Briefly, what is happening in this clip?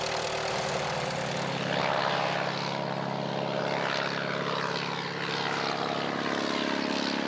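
Replica Halberstadt D.IV biplane's piston engine and propeller running steadily on the ground.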